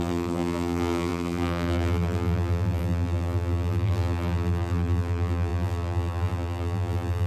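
MTR K-Train subway car standing at the platform: a steady low hum sets in about two seconds in and holds over a constant rushing background noise.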